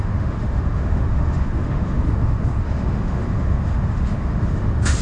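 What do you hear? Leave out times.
Passenger coach of a moving train heard from inside: a steady low rumble of wheels running on the rails.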